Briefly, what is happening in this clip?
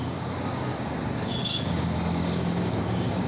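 Steady traffic noise from vehicles passing close by on a busy road: cars, a bus and a scooter.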